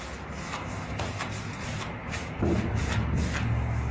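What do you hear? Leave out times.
Paintbrush swishing over a painted wooden cabinet door in a run of short, quick strokes.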